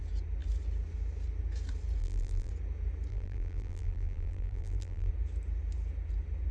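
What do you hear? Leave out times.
Steady low rumble, with a few faint light clicks and taps from silk flowers being handled and picked out of a clear plastic box.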